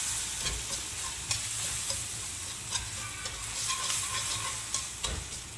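Metal wire whisk stirring and scraping a thick flour, onion and milk paste in a nonstick pan, its wires clicking against the pan in scattered ticks over a steady sizzle.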